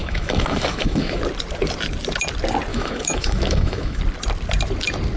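Scattered light clicks and knocks of hands unhooking a needlefish from a soft-plastic lure aboard an inflatable skiff, over a low steady rumble.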